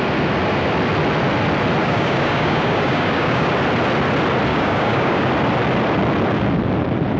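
Falcon 9 rocket lifting off, its nine Merlin 1D first-stage engines making a loud, steady roar that turns duller near the end.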